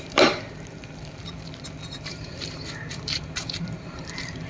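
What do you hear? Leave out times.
Spatula stirring and scraping in a nonstick frying pan as almond powder is mixed into roasted vermicelli, with irregular clinks and knocks against the pan.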